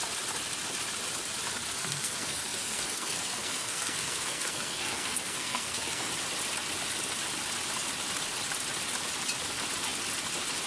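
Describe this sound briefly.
Steady hail falling and rattling on paving, gravel and shed roofs: a dense, even patter with a sharper tick now and then.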